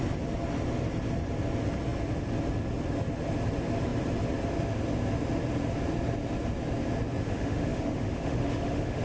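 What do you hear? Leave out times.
Heavy diesel engine running steadily at a constant speed.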